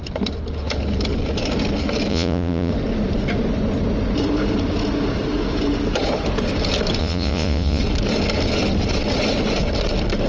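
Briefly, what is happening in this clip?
Bicycle rolling on pavement, heard from a camera on its front fork: tyre rumble and wind rushing over the microphone.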